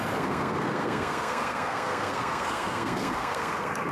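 Steady street traffic noise, an even hum of vehicles with no single distinct event.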